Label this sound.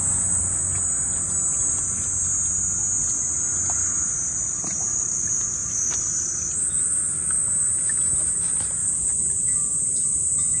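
insects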